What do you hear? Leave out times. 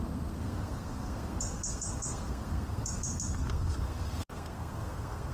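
European robin giving alarm calls.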